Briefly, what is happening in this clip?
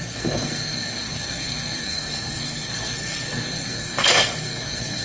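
Wooden spatula stirring a thick curry in a metal kadhai, scraping and knocking against the pan now and then.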